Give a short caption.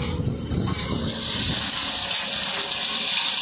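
A 2.0 m³ self-loading mobile concrete mixer discharging its mix from the tilted drum down the chute, the machine running under the rough rush of falling material.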